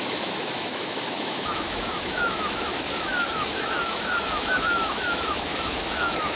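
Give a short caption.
Steady rush of river water.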